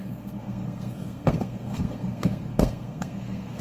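A few soft, short knocks and clicks as a sealed clear plant container is picked up and handled, over a faint steady low hum.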